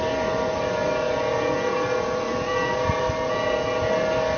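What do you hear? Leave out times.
Monastery church bells ringing, a steady blend of several overlapping tones that hang on without a clear new strike.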